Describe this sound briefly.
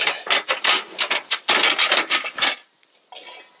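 Metal fire-pit parts and a perforated grate clattering as they are handled and stacked on a folded spatter sheet.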